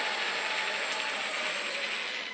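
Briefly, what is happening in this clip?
1/14-scale RC4WD 797F all-metal mining truck driving.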